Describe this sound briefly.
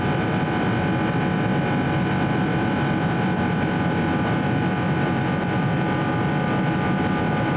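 Steady cabin noise inside a Boeing 777-300ER climbing after takeoff: the rush of its GE90 turbofan engines and the airflow past the fuselage, with several steady high tones over it.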